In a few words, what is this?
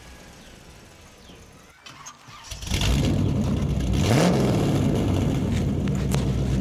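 engine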